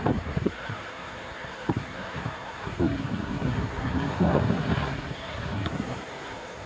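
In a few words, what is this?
drone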